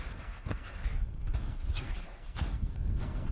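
Snow crunching and swishing in irregular strokes, with wind rumbling on the microphone; it grows louder about half a second in.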